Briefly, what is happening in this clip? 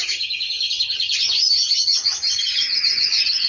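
Small caged finches singing.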